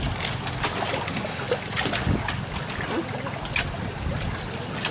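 Water trickling and lapping, with a few scattered light knocks.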